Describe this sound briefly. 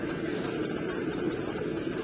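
Steady, loud roar of a commercial kitchen's wok range, its gas burners and ventilation running without a break.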